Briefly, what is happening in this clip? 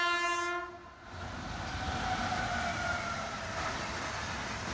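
WAP7 electric locomotive's horn.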